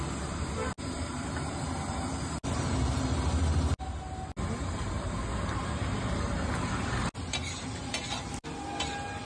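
A big flat iron tawa of thick tomato-onion masala bubbling and sizzling while a steel ladle stirs and scrapes through it. The sound breaks off for an instant several times, and sharp clicks of the ladle striking the pan come near the end.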